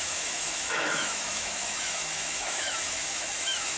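Vale of Rheidol narrow-gauge 2-6-2 tank steam locomotive No. 8 standing with steam hissing steadily. One short clank about a second in.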